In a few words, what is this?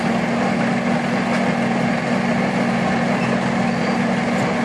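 car engine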